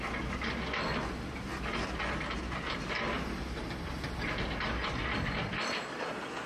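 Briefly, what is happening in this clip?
Dump trucks driving over rough dirt ground: a low engine rumble with irregular clattering and banging.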